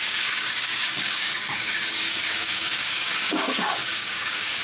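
Steady high hiss with no clear events, and a faint low hum for a second or two in the middle.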